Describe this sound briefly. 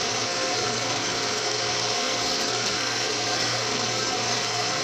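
CNC router spindle running with a small engraving bit cutting grooves into a plexiglass sheet: a steady, unbroken machine noise with a constant hum under it.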